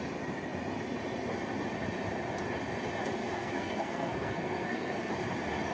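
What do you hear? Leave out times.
Railway coaches running past close by: a steady loud rumble of wheels on rail.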